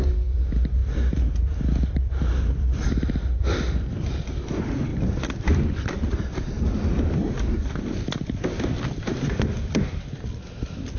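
Rustling, scraping and knocking of clothing and an airsoft rifle against a chest-mounted action camera as the wearer crouches and shifts about, with a heavy low rumble and many scattered sharp taps.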